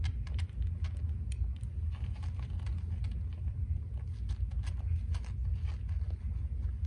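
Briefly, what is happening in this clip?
Newborn kittens nursing and jostling at their mother cat's belly: many irregular soft clicks and smacks from suckling and scrabbling on the bedding, over a steady low rumble.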